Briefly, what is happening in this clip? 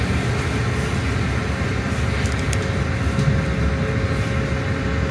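Automatic car-wash tunnel machinery running: a steady low rumble with a faint machine hum, heard from inside a car's cabin.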